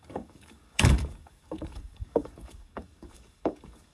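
A door swinging open with a loud thump about a second in, followed by footsteps on a wooden deck, about one step every two-thirds of a second.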